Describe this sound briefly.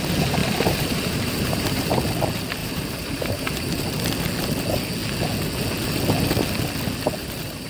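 Mountain bike rolling down a steep dirt descent: tyres rumbling over rough ground and the bike rattling with many small knocks, with wind noise on the microphone.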